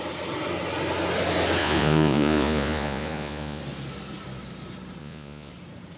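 A truck driving past on the road: low engine hum and tyre noise swelling to its loudest about one and a half seconds in, then fading away.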